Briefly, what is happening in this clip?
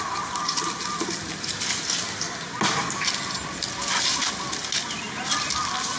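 Dry fallen leaves crackling and rustling on the ground as macaques shift and walk over them.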